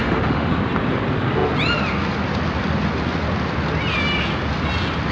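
Two short, high-pitched animal calls, one arching up and down about one and a half seconds in, a second wavering one about three and a half seconds in, over a steady background rumble.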